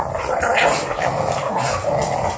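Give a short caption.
Pug's play growling, nearly unbroken and rising and falling in loudness, during a tug-of-war with a larger dog over a rope toy.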